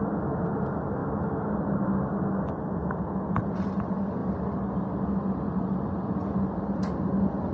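Steady hum and rush of a paint spray booth's ventilation, with a few faint clicks.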